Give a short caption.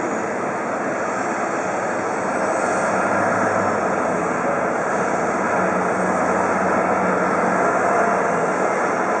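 Agusta A109 Power twin-turbine helicopter running up on the pad: a high turbine whine climbs steadily in pitch while the overall engine and rotor sound grows slowly louder.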